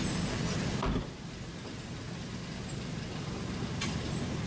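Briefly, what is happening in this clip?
Pickup truck engine idling with a steady low hum.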